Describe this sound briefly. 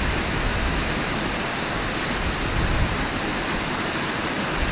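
Steady rush of the Brooks River flowing.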